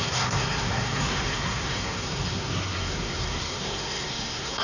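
A steady low hum with a faint sizzle from chicken masala cooking in an aluminium pot, as fresh coriander and mint are dropped in. A sharp, ringing clank comes near the end.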